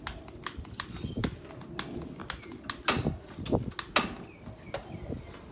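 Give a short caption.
Irregular sharp clicks and light knocks from a pan being handled on a gas-stove grate.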